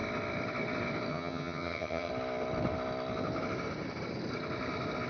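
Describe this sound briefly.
Motor vehicle engine running at a steady speed, with noise from the drive along a dirt road.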